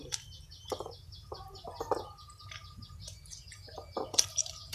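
A bird chirping in the background: a quick, even run of short high chirps, about five a second, that fades out after about three seconds. A few soft clicks and knocks come in between, the loudest near the end.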